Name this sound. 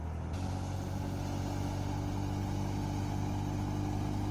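tractor thresher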